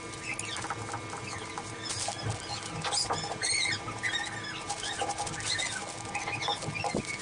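Kitchen sponge loaded with paint dabbing against a lace-covered plastic bottle and a foam tray: soft, irregular pats and scratches, with a short squeak about three seconds in.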